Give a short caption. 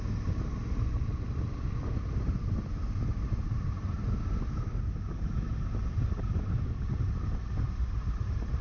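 Honda CRF1100L Africa Twin's parallel-twin engine running while riding, with a steady low rumble of engine and road noise.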